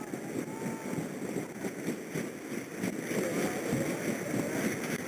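Wind buffeting the microphone aboard a Thames A rater under sail, with water washing along the hull. The noise surges and drops unevenly.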